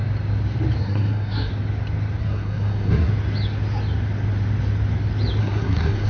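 Outdoor ambience: a steady low rumble, with a short high chirp about every two seconds.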